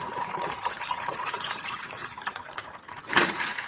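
Ice water pouring from a plastic pitcher into a plastic cup: a faint, steady trickle of filling. A short, louder noise comes near the end.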